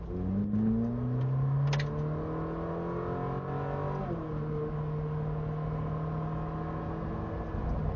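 Ferrari 458 Speciale's naturally aspirated V8 accelerating hard, its pitch climbing for about five seconds until a quick upshift drops it, then running at a steady pitch with a smaller drop near the end. A short sharp click about two seconds in.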